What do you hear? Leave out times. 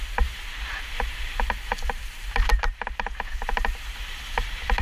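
Mountain bike descending rough singletrack, heard from a camera on the rider: a constant low wind rumble on the microphone with a dense, irregular clatter of clicks and knocks as the bike rattles over roots, rocks and dry leaves.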